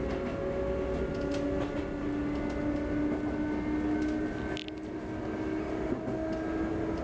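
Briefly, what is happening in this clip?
Sotetsu 9000 series electric train heard from inside the car: the Hitachi IGBT-VVVF inverter and traction motors whine.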